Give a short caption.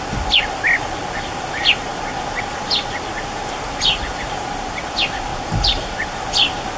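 European bee-eaters calling from a treetop.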